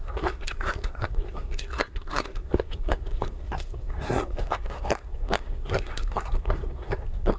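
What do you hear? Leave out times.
Close-miked chewing and crunching of spicy chicken feet, a dense run of sharp clicks and crackles from bitten skin and cartilage that keeps up without pause.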